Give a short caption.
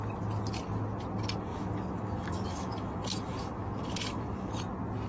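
Metal climbing gear (carabiners and cams on a harness) clinking and jingling in scattered small clicks, over a steady low rumble.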